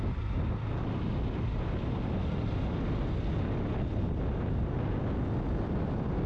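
Sport motorcycle ridden at steady speed: a constant engine drone under rushing wind noise.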